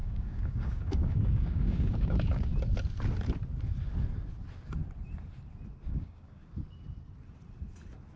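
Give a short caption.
Wind rumbling on the microphone outdoors.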